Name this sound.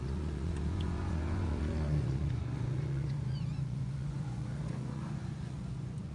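engine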